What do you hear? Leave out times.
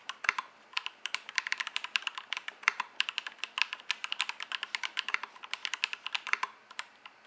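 Continuous typing on a Matrix Noah V2 mechanical keyboard with lubed Drop Holy Panda V2 tactile switches, a 1.5 mm aluminium plate and PBT keycaps: a quick, even run of key clacks broken by a few short pauses.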